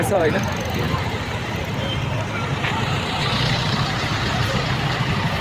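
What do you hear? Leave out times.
Street traffic.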